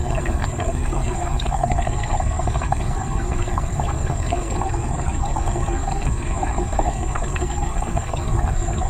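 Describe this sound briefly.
Water pouring steadily from a bamboo spout and splashing into a shallow, stony pool.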